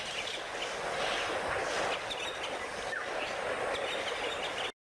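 Steady rushing background noise with no clear pitch, cutting off suddenly near the end.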